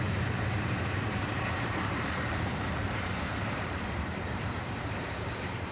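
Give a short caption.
Double-stack intermodal freight train rolling past at close range: steady noise of the container well cars' wheels running on the rails.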